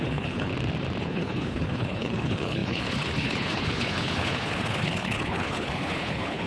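Falcon 9 first stage's nine Merlin 1D engines firing during ascent: a steady, dense rumble with a hiss on top, easing slightly near the end.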